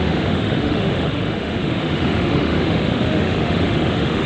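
Steady rushing noise of water flowing at a river weir, even throughout with no distinct splashes or knocks.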